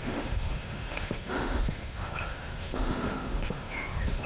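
Steady high-pitched insect chorus, with scattered snaps and rustles of footsteps moving through vegetation.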